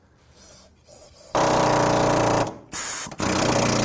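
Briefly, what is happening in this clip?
Impact wrench hammering on a rusty rear suspension bolt at the trailing arm mount.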